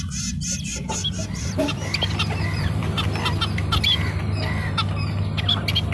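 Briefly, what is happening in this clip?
Week-old budgerigar chicks cheeping in the nest.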